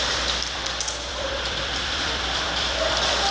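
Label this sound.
airsoft rifle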